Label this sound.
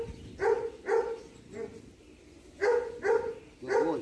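dog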